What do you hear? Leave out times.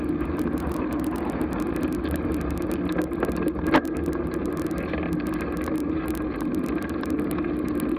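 Steady wind and road noise picked up by a Garmin VIRB action camera on a vehicle moving slowly, at about 15 km/h, with a constant hum throughout.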